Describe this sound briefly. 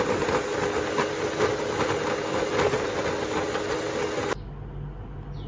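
Electric hand mixer beating cream cheese and sugar in a plastic bowl, a steady motor whine with the beaters churning.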